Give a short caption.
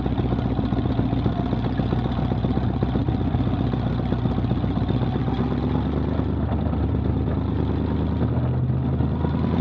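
Vintage modified dirt-track race car's engine running steadily, heard from inside the cockpit.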